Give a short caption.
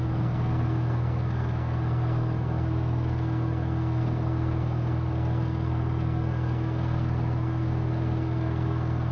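Cessna 172 piston engine and propeller heard from inside the cockpit, rumbling at low power as the plane rolls on the runway.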